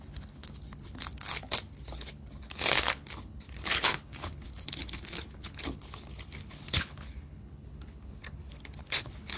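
Foil wrapper of a Cadbury Dairy Milk Silk Roast Almond chocolate bar, its gold outer wrapper and inner silver foil crinkling and tearing as it is peeled open by hand. The rustles come in irregular bursts, loudest around two and a half to three and a half seconds in.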